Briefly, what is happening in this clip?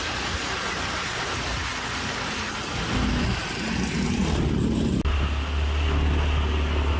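Riding on a motor scooter: its small engine running steadily under road and wind noise, with the low rumble swelling now and then.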